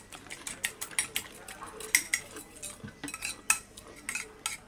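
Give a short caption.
Metal fork beating egg yolks on a ceramic plate.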